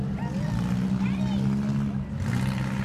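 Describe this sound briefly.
Several stock car engines running together as the pack circles the track at low speed, a steady drone that rises in pitch a few times as cars pick up speed.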